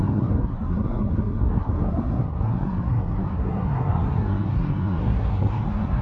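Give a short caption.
Loud, steady wind noise on the microphone together with road noise from a car driving.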